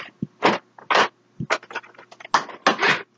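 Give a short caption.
Plastic lipstick tubes and other makeup containers clacking and knocking together as they are handled and set down in quick succession.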